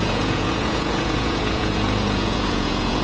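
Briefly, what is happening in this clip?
Sawmill band saw running and ripping lengthwise through a large trembesi (rain tree) log.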